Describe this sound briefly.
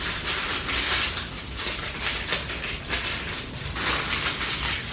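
Sheet of white wrapping paper rustling and crinkling in irregular bursts as a burrito is rolled up in it by hand.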